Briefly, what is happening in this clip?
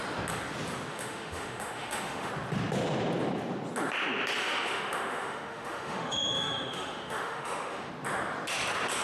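Table tennis ball being hit back and forth in doubles rallies: quick sharp clicks of the ball off the bats and the table, in runs with short breaks between points.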